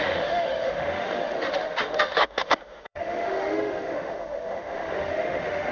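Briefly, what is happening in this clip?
Nissan Patrol's engine revving up and down under load as it crawls through deep ruts.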